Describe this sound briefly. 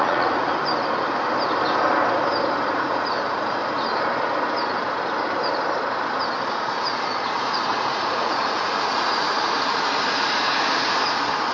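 Boeing 757-300 airliner on approach.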